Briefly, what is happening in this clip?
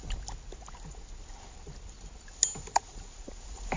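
Pond water splashing and sloshing as a hooked carp is brought into a landing net at the bank.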